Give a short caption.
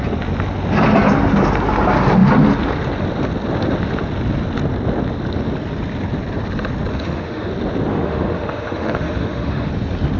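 Wind rushing over the microphone while riding a bicycle along a dusty dirt road, a steady noisy rush.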